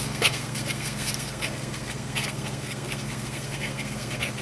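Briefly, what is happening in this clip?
Felt-tip marker writing on a paper pad: a run of short, faint scratching strokes as words are lettered. A faint steady low hum lies underneath.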